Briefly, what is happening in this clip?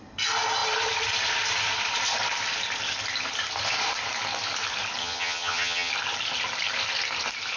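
Raw chicken pieces going into hot oil in a karahi.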